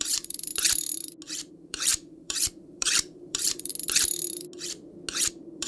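A blade being sharpened on steel: quick rasping strokes about two a second. Every few strokes comes a longer drawn stroke with a high metallic ring, about half a second in and again past the middle.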